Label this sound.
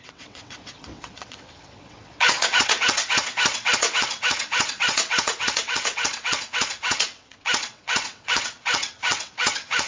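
airsoft gun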